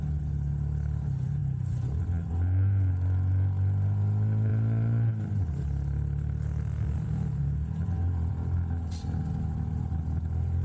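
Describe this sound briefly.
Small single-cylinder motorcycle engine running while riding.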